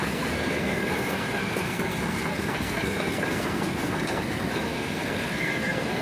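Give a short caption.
Open freight wagons of a passing freight train rolling by at speed: a steady rumble and clatter of wheels on the rails, with a faint high ringing.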